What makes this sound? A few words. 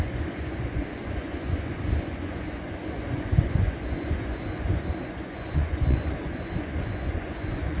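river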